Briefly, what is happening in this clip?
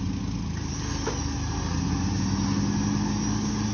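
Engine of an off-road truck crawling a trail at low revs.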